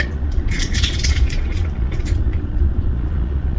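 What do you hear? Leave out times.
Mostly near silence with a few faint plastic clicks and taps from handling a squeeze bottle of caramel sauce.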